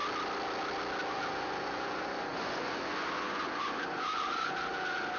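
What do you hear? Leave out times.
Racing kart engine heard loud from onboard, running under load through a lap.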